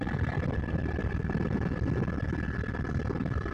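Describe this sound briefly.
Helicopter engine and rotor noise heard inside the cabin in flight: a loud, steady drone with a high whine running over it.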